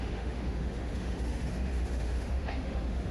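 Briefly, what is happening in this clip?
City bus engine running with a steady low hum, heard from inside the cabin.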